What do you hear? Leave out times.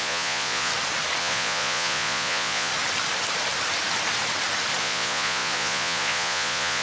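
Steady rain falling, an even hiss of many drops that holds at the same level throughout.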